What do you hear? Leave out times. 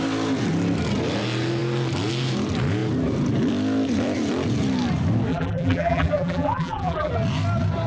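Mega mud trucks' engines running hard down the race course, the pitch climbing and dropping again and again as the drivers rev through the mud and over the jumps.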